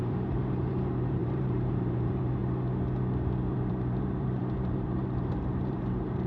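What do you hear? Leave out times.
Iveco Tector 6 six-cylinder diesel bus engine running steadily, a deep rumble with a constant hum, the pitch unchanging.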